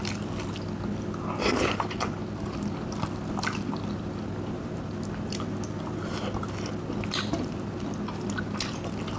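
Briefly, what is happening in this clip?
Close-miked mouth sounds of a person eating rice and potato curry by hand: chewing, with scattered small clicks and a few louder bites. A steady low hum runs underneath.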